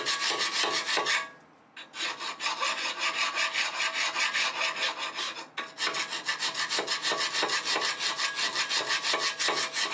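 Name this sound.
file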